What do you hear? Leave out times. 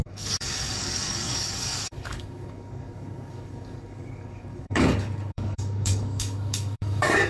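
A run of short, abruptly cut kitchen sounds as cut corn is soaked and cooked in a stainless steel saucepan: the grain and water being handled in the pan, and the pan clattering against utensils.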